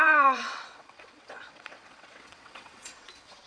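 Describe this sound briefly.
Scattered clicks, taps and scrapes of a bicycle wheel and its rubber tyre being handled as a punctured tyre is worked off the rim by hand.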